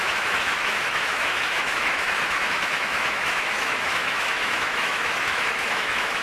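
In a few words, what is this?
applause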